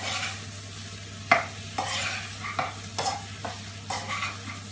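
Chopped vegetables sizzling in a frying pan as they are fried for a curry, with a spatula stirring them and scraping and tapping against the pan in an irregular string of short strokes.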